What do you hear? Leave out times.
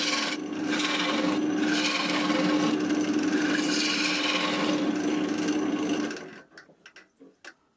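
Wood lathe spinning an off-centre oak blank while a bowl gouge cuts into it: a steady hum under a continuous scraping, rasping cut.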